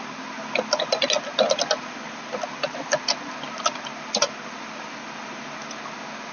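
Computer keyboard typing: a quick run of keystrokes about a second in, then a few scattered key taps, ending in a double tap about four and a half seconds in, as a file name is typed.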